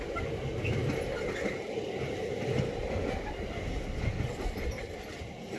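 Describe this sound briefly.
Freight train of container flat wagons rolling past: low rumble and clatter of wheels on the rails, with a thin steady wheel squeal.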